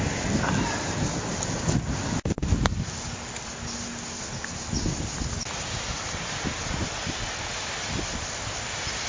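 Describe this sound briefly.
Wind gusting across the microphone: a rough, rumbling rush that comes and goes.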